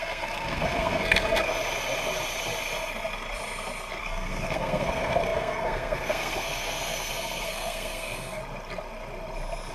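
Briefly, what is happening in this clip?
Scuba diver's regulator heard underwater.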